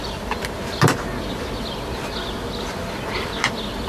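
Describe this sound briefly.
Hands handling scissors and cloth on the bed of a sewing machine that is switched off.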